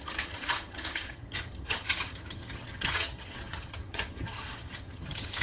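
Plastic trading-card pack wrappers crinkling as packs are handled and opened, in a string of short crackles that grow louder near the end.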